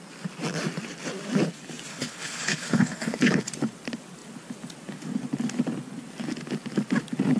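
Irregular rustling, crunching and knocks of a person handling a backpack and moving in deep snow against snow-laden spruce branches. The loudest knocks come about three seconds in.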